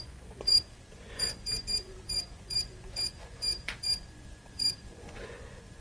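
Panasonic Aquarea H Generation heat pump wall controller giving a short, high-pitched key beep at each button press: about eleven beeps at uneven intervals as the timer's hour setting is stepped through.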